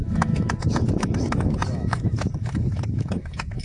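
A quick, even run of sharp taps, about six a second, with people talking low underneath.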